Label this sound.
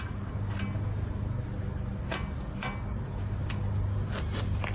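metal pins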